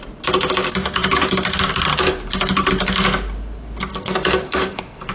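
Fast typing on a computer keyboard: runs of quick key clicks, with a short pause a little under three and a half seconds in.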